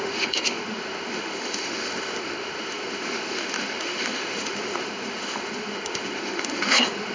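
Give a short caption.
Close-miked mouth sounds of someone eating soft layered crepe cake: scattered sticky, wet chewing clicks and smacks over a faint hiss.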